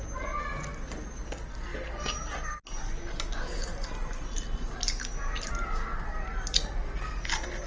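Close-miked eating: biting and chewing a crisp fried dal kachori with potato curry, with many small crunches and wet mouth clicks.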